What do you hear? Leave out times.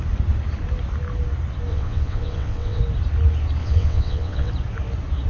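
Coffee being poured from a stainless steel French press into a ceramic mug, a faint trickle under a steady low rumble of outdoor background noise.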